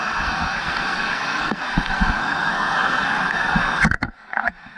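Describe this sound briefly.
Shallow sea water washing and sloshing right around a camera held just at the surface, a steady rushing noise with scattered low thumps.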